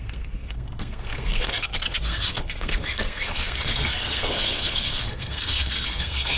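A hooked bass splashing and thrashing at the water's surface after taking a topwater frog, starting suddenly about half a second in and going on in a dense, irregular run of splashes.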